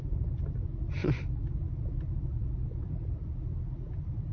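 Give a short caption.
Cabin noise of an almost 20-year-old Honda car driving through snow.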